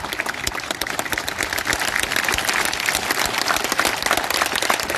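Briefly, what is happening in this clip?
Crowd applauding.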